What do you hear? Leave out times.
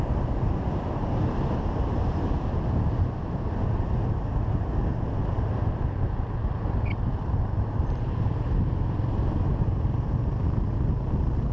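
Motorcycle engine running under way on the road, with heavy wind noise on the microphone.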